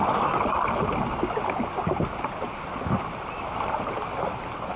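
Water splashing and sloshing around a kayak in a river, with a few short knocks.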